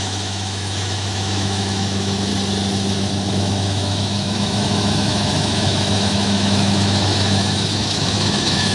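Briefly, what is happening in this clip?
Kubota DC-70 crawler combine harvester running under load as it harvests rice, its engine and threshing machinery giving a steady, loud drone.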